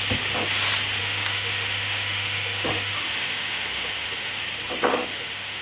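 Strawberries handled in a plastic punnet and dropped into a ceramic bowl: a few soft knocks and light plastic rustles, the loudest about five seconds in, over a steady hiss and a low hum that stops about three seconds in.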